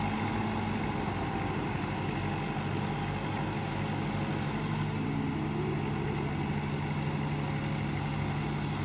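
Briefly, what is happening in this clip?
Farm tractor's diesel engine running steadily while it works through deep, swampy mud.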